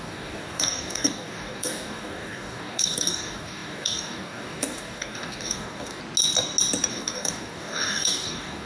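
A metal fork clinking against a glass jar while scooping from it: about a dozen sharp clinks, each with a brief high ring, at irregular intervals. The loudest are a close pair about six and a half seconds in.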